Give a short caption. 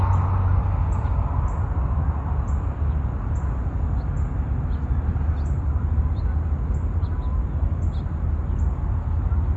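Early-morning rural ambience: a steady low rumble.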